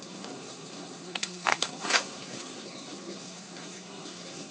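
Glossy pages of a paperback travel guide being turned, two brief papery rustles about two seconds in, over a faint steady hum.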